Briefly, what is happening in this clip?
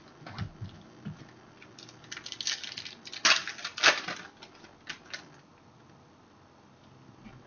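Trading card packs and cards being handled on a table: bursts of crinkly rustling and scattered sharp taps and clicks.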